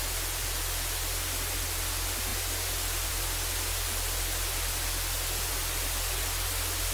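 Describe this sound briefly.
Loud, steady static hiss over a low electrical hum.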